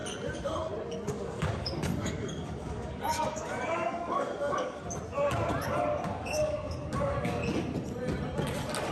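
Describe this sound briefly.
Live basketball game in a large gym: the ball bouncing on the hardwood court, with players and spectators calling out throughout.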